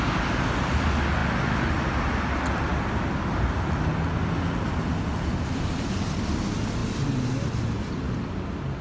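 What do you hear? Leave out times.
Road traffic.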